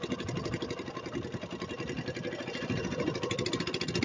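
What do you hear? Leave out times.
Small fishing boat's engine running steadily while the boat is under way.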